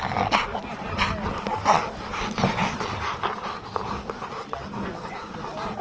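Catch dog panting close up in repeated breaths, with brush rustling and the metal leash snaps clicking against its harness.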